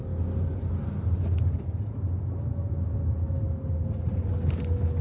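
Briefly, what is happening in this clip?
Moving car heard from inside the cabin: a steady low rumble of engine and tyres on the road, with a faint tone that rises and falls as the car changes speed.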